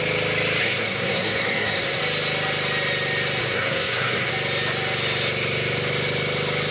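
Large vertical band sawmill running steadily, a constant machine hum with no break.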